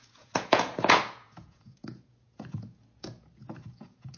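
Hands working loose fittings off a plastic push-fit pipe stub. A loud cluster of clicks with a short scraping rasp comes about a second in, then scattered light clicks and taps.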